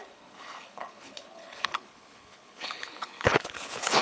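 Plastic fork scraping and clicking against a plastic plate while chopping worms. Near the end, loud bumps and rubbing as the camera is handled and moved.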